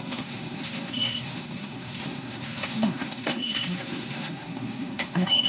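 Bus engine idling with a steady low hum while passengers board. The card reader at the entrance gives a short high beep three times, irregularly spaced, as fare cards are tapped, among light knocks and footsteps.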